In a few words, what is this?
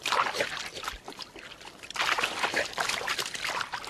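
water splashing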